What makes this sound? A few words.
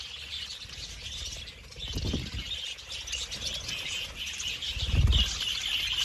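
budgerigar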